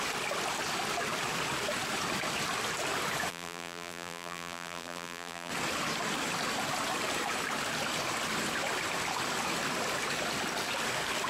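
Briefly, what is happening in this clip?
Shallow forest stream running steadily over rocks.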